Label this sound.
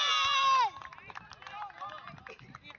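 cheering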